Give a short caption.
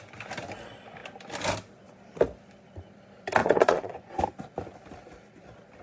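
Irregular knocks, clatters and rustles of packages and food being handled on a kitchen countertop.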